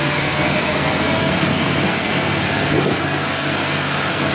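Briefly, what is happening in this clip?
Kubota DC70-series combine harvester's diesel engine running steadily as the machine crawls along on its rubber tracks.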